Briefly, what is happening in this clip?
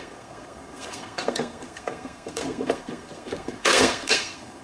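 Hand-tool and plastic-part handling while a robot-vacuum dock is taken apart: scattered clicks and small knocks as needle-nose pliers work at wire connectors in the plastic housing.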